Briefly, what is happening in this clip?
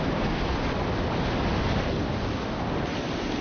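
Whitewater rapids rushing steadily and loud, close to the microphone, with wind buffeting it.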